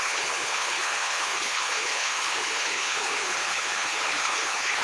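Steady rushing and splashing of a jet of water pouring into a round concrete fish-culture tank: fresh water going in during a water change, done when gas builds up in a bottom-clean tank.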